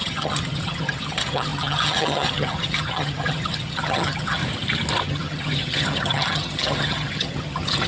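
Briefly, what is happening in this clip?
Steady low wind rumble on the microphone, with faint scattered rustling and ticking, as of grass moving.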